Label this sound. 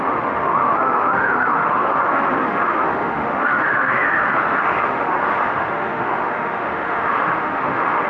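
snowfall ambience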